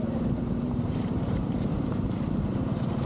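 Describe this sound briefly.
Motorcycle engine running at riding speed under heavy wind rumble on the bike-mounted camera's microphone.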